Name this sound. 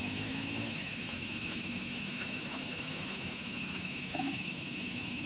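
insects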